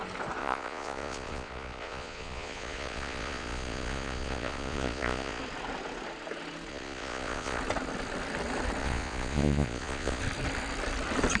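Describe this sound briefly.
Yeti SB165 mountain bike riding down a dry dirt and gravel trail: tyres rolling and crunching over loose rock, with knocks and rattles from the bike over bumps and steady wind rushing across the microphone.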